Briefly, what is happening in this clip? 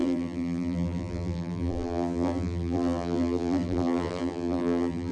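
Several engines revving, overlapping, each rising in pitch and falling back over and over.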